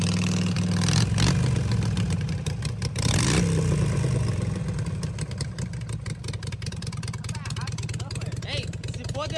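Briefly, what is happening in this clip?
Harley-Davidson air-cooled V-twin motorcycle engine idling with its lumpy beat.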